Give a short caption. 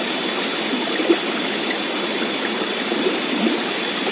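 Water rushing steadily along a small irrigation channel, an even, unbroken rush, with a few faint clicks here and there and a thin steady high tone above it.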